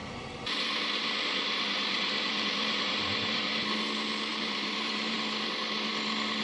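Vertical milling machine cutting 5/8-inch aluminium plate with an end mill: a steady, dense cutting noise over a faint steady hum, stepping up in level about half a second in.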